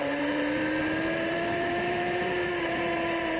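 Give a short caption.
Sport motorcycle engine at speed, heard from on board.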